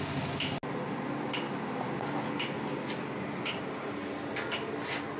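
Milk tank refrigeration unit running with a steady hum, crossed by a sharp light tick about once a second.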